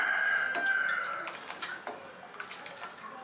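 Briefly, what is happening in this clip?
Steel ladle stirring and clinking in a kadhai of buckwheat-greens and yak meat broth that is coming to a bubbling boil, with small splashes and drips.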